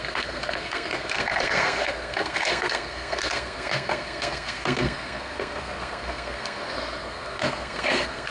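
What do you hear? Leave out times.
Irregular plastic clicks and knocks from a small UTECH DVX-600 camcorder being handled and turned over in the hands.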